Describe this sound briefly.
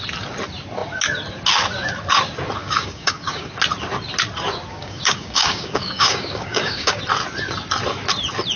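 Close-up chewing of raw banana-stem core: irregular sharp crunches and crackles throughout, a few much louder than the rest.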